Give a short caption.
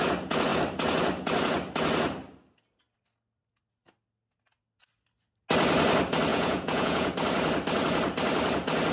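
POF CW39 rifle firing on full auto.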